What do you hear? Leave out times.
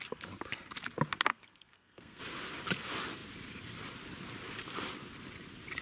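Wood campfire crackling, with sharp irregular pops scattered through over a soft hiss.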